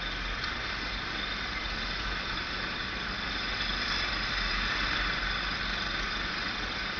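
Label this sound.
engine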